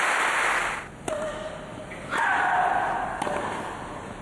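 Crowd applause dying away within the first second. Then a tennis rally on a grass court: three sharp racket-on-ball strikes about a second apart, the second followed by a player's loud, drawn-out grunt.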